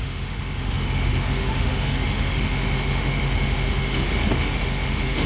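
Antique John Deere tractor engine running steadily with a low, even drone, a little louder from about half a second in.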